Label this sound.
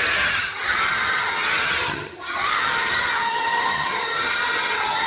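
children chanting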